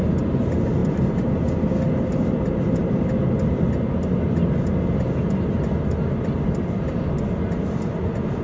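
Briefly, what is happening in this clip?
Steady engine and tyre rumble of a car driving on the road, heard from inside the cabin, with a faint wavering whine over it.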